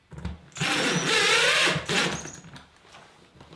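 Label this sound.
cordless drill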